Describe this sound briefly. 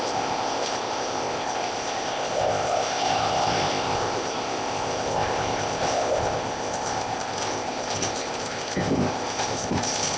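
Scania L94UB Wright Solar single-deck bus heard from inside while driving: its rear-mounted diesel engine and road noise run steadily.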